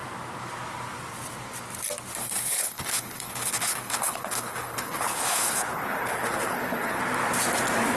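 Handling noise: a few short, sharp clicks and rustles over a faint steady hiss, bunched about two to two and a half seconds in, with a few more around the middle.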